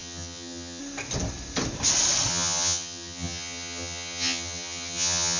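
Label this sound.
coolant spray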